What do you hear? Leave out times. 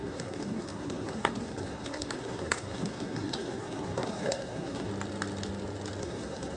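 Oil sizzling and crackling faintly under banana leaves in a frying pan on a low flame, over a steady low hum, with a few sharp clicks.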